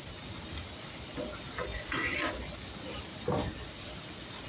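Cornbread batter frying in hot oil in a skillet, sizzling steadily, with a few light clinks of a metal spoon against the pans about two seconds in and again at about three and a half seconds.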